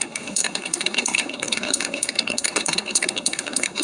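Light, rapid clicking, about six clicks a second and slightly uneven, from a ratchet being worked to run in a bolt on a diesel fuel injector.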